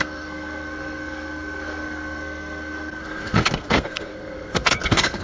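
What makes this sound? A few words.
welding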